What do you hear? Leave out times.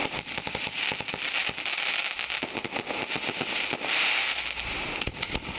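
Aerial fireworks display going off.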